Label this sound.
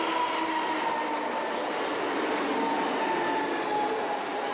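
train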